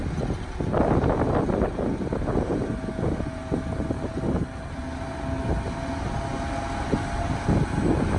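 Eight-wheel dump truck tipping a load of soil: its diesel engine running as the hydraulic hoist raises the bed, with the dirt rumbling and clattering out the back. A steady whine sounds through the middle.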